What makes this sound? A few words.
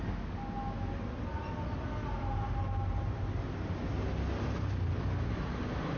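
road traffic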